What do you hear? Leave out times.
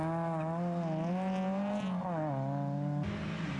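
Competition cars driven hard on a tarmac circuit, one after another. Each engine revs up and drops back through the gears and corners, with tyre squeal. First a single-seat buggy pulling away.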